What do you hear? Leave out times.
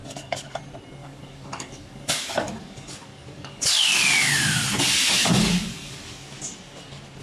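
Pneumatic cylinders of a hot-plate plastic welding machine venting compressed air in three loud hisses, the first starting with a falling whistle. Sharp clicks and knocks of the moving platens and tooling sound between the hisses.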